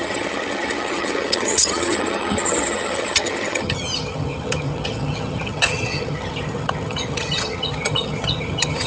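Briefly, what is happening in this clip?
Rubbing, scratching and a few sharp clicks as the thick orange high-voltage cables of a Nissan Leaf inverter are handled.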